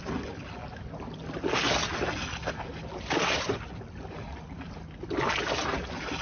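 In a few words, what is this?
water waves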